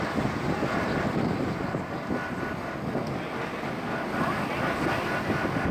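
Wind buffeting the microphone on the open deck of a moving passenger boat, over the steady low rumble of the boat's engine.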